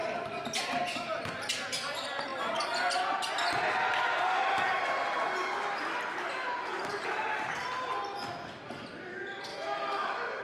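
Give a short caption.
Live court sound of a basketball game in a gym: the ball bouncing on the hardwood, shoe squeaks and players' and spectators' voices ringing in the hall.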